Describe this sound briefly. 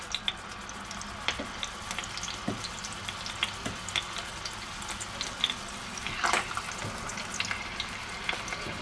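Ground-beef rolls sizzling and crackling in hot oil in a frying pan as they begin to brown.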